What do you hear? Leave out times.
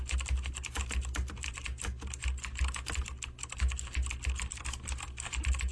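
Fast computer-keyboard typing.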